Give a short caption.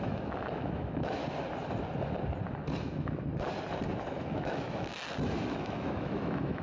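A continuous barrage of neighbourhood fireworks.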